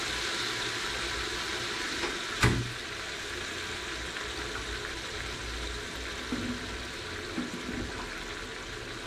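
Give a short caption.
Potato chips frying in hot oil in a pan: a steady sizzle.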